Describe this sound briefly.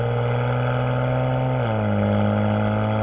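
Modified BMW Z4's exhaust as it drives hard.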